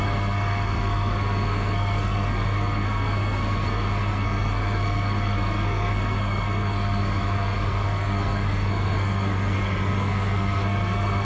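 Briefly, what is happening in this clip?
DynAero MCR01 ultralight's piston engine and propeller idling steadily on the ground, heard from inside the cockpit.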